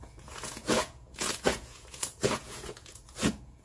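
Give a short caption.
Soft, inflated clay slime being pressed and stretched by hand.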